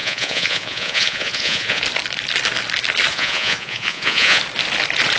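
Thin plastic crinkling and rustling as it is handled close to the microphone, with many small crackles running throughout.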